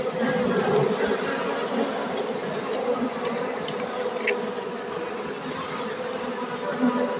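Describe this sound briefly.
Honeybees buzzing in a steady hum around an opened hive as the comb is lifted out.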